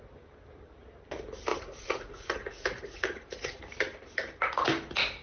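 A quick run of sharp clicks and taps from small hard objects being handled, about two or three a second, starting about a second in and growing louder toward the end.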